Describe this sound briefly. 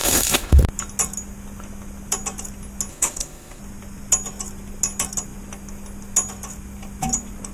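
Stiff paper or card rustling and being cut, with a few sharp cracks.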